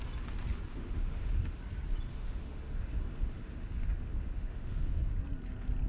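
Wind rumbling on the microphone of a camera carried on a moving bicycle, a steady low buffeting noise.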